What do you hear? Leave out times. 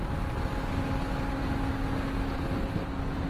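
Superbike engine and exhaust running at a steady highway cruise, with a strong low rush of wind and road noise; the engine note sinks slowly.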